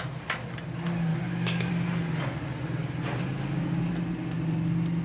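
Sharp metal taps and clinks on hydraulic jack parts held in a vise, three close together near the start and a few lighter ones later. An engine hum comes up about half a second in and runs on steadily underneath.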